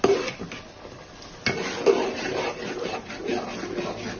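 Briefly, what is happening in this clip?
A spatula stirs thick, simmering tamarind pulp in an aluminium pot, scraping and sloshing through the paste, with a few sharp knocks against the pot's side.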